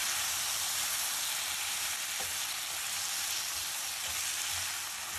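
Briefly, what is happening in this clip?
Chicken thigh pieces sizzling in hot oil in a nonstick frying pan while being stirred with a plastic spoon.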